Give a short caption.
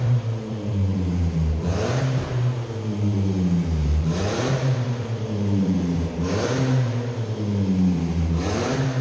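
Hyundai HB20's 1.0 three-cylinder engine revved repeatedly while stationary, with its remote-controlled exhaust cutout valve open so the exhaust sounds sportier than stock.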